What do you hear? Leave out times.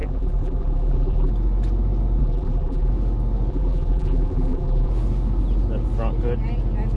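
Sea-Doo Switch jet-drive pontoon boat's three-cylinder Rotax engine running steadily at low speed.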